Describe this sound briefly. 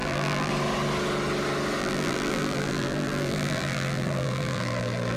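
Pickup truck engine held at steady high revs while the truck spins its rear tyres in tight donuts on pavement. Loud, with an unchanging engine pitch and a haze of tyre and exhaust noise.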